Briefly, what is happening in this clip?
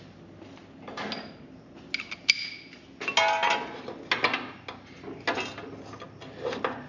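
Hand tools and steel parts clinking and knocking together during rear-axle work: an irregular string of sharp metal knocks, a few of them ringing briefly.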